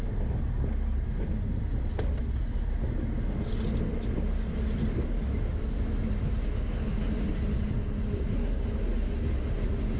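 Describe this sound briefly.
Drone in fast forward flight, heard from its own onboard camera: a steady, loud low rumble of wind buffeting and motor noise on the microphone, unbroken throughout.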